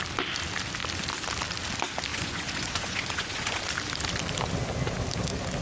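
Rain falling on forest puddles and leaves: a steady hiss with many sharp drop hits, a few louder than the rest.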